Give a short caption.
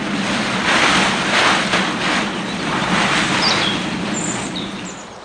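Small birds chirping and singing over steady outdoor background noise.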